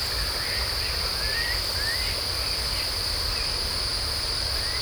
TaoMi, Nantou County 台灣 - Bird calls
Bird calls, Cicadas sound